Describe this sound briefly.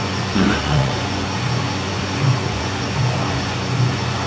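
Drum coffee roaster running.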